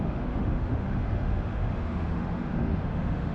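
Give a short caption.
Heavy lorry driving off a ferry across the steel ramp.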